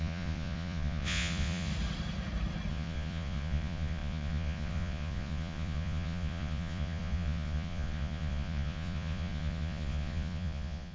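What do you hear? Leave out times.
Tail end of a freight train with cabooses rolling past: a steady, loud rumble of wheels on rail.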